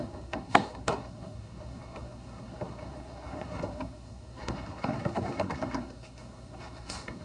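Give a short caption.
Hand tool clicking and knocking in the engine bay while the air intake box is unfastened.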